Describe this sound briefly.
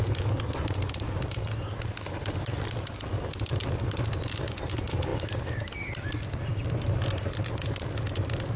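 Wood logs burning in an open fireplace, crackling with frequent, irregular sharp pops and snaps over a steady low rumble.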